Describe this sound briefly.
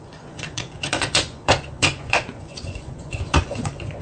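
Plastic parts of a Bambu Lab A1 Mini's extruder being handled and pressed into place: scattered sharp clicks and taps.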